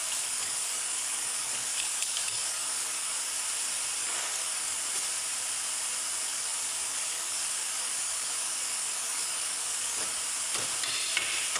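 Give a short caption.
Steady hiss of steam from wood-steaming chests.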